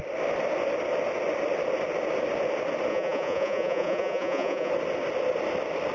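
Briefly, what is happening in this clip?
Waterfall pouring down a narrow canyon slot close by: a loud, steady rush of water.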